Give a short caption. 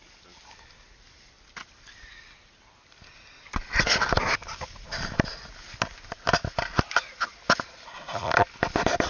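Rustling and scattered sharp clicks from the camera and gear being handled close to the microphone.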